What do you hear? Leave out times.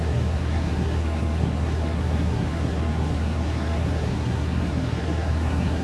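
Van's RV-10 light aircraft's piston engine and propeller running steadily in cruise, a loud, even low drone heard inside the cabin.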